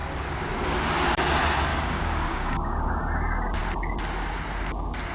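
Road traffic: a steady low road rumble, with a passing vehicle whose tyre and engine noise swells to its loudest about a second in and then fades.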